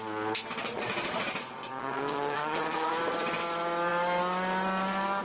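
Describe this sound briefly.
Ford Escort RS2000 rally car's four-cylinder engine, heard from inside the cabin under hard acceleration on a gravel stage, with steady tyre and gravel noise.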